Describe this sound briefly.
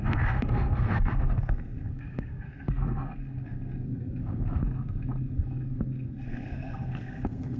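Muffled underwater sound picked up by the camera's microphone beneath the surface: a steady low rumble of moving water, with scattered clicks and several bursts of higher hissing and bubbling.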